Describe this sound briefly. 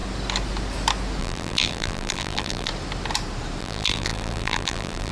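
Scattered light clicks and taps, like small parts and tools being handled during chainsaw work.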